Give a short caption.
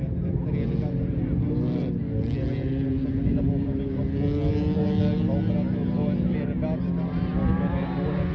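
Race car engine running hard on a loose-surface track, its pitch rising and falling as it revs up and eases off through the corners.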